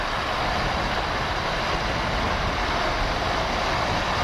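Loud, steady wind rush over the microphone mixed with the Hero HF Deluxe's small single-cylinder four-stroke engine running flat out near the bike's top speed of about 97 km/h.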